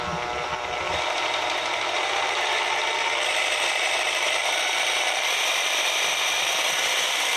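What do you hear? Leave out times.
Makita XVJ03Z 18V cordless jigsaw running with no load, its blade stroking in the air.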